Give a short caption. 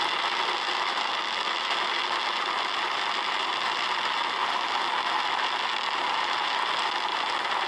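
Falcon 9 first stage's nine Merlin engines firing during the climb after liftoff: a steady, dense noise without deep bass, played through a screen's speaker.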